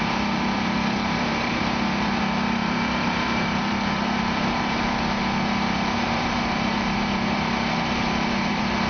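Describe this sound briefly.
1970 Brockway 359 truck tractor's diesel engine running steadily, driving the hoist that raises a 1962 Lufkin end-dump body.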